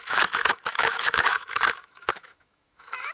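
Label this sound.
brush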